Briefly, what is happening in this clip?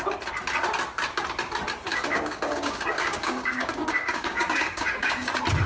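Chickens and ducks calling in a poultry pen: a busy, overlapping mix of short calls.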